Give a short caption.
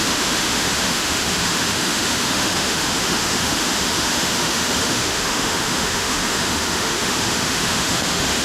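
Steady rush of water spilling over a small concrete weir into a creek pool, with a few brief high peeps and a light click or two on top.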